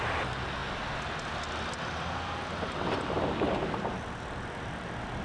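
Street traffic noise: a steady rush of passing cars on a city street, rising a little as a vehicle goes by about halfway through.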